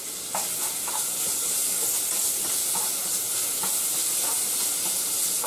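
Bacon frying in a saucepan, a steady sizzle that gets louder about half a second in, with the utensil stirring it scraping and tapping against the pan now and then.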